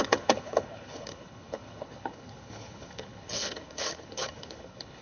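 Small socket ratchet clicking as it tightens a nut down onto a circuit breaker's terminal post. It gives a quick run of sharp clicks in the first second, then a few short rasping bursts of ratcheting about three and a half to four and a half seconds in.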